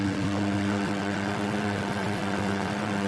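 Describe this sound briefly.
Samsung Ecobubble front-load washing machine spinning its drum on the spin cycle: a steady motor hum and drum whir.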